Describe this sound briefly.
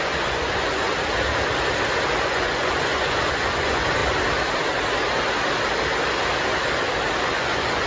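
Heavy rain pouring steadily onto roofs and the ground, a dense, even hiss without let-up.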